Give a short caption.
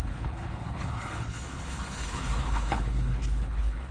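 A socket ratchet working a spark plug in the cylinder head of a Dodge Magnum engine, with clicking and mechanical whirring.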